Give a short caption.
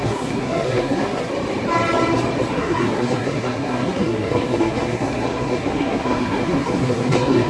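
Express train's passenger coaches rolling past at speed, steel wheels clattering on the rails.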